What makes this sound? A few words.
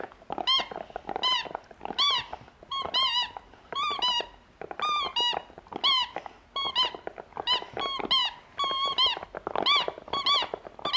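squeaky toy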